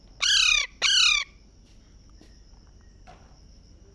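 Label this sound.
parrot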